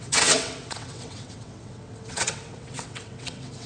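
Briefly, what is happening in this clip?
Hands working on a wooden tunnel of panels.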